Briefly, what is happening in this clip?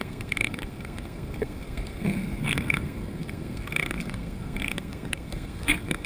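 Scuba diver's regulator exhaling bubbles underwater, heard through the camera housing.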